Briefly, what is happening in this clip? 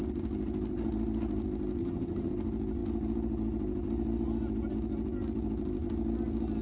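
Yamaha RX1 snowmobile's 1000cc four-stroke four-cylinder engine idling steadily at the exhaust tips, with a bit of a sputter at idle: the carburettors need cleaning.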